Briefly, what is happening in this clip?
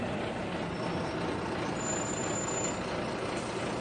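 Inside a moving city bus: steady diesel engine drone and road rumble through the cabin.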